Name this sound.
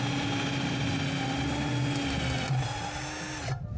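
drill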